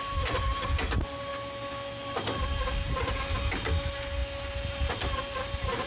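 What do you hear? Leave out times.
Leadscrew-driven 3D printer running as it prints, its stepper motors whining through layer moves.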